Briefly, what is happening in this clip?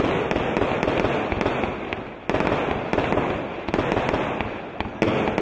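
Aerial fireworks display.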